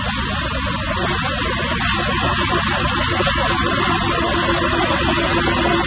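Huron KU6 knee-type milling machine running with a steady hum and hiss. A faint whine comes in about two seconds in and fades about four and a half seconds in.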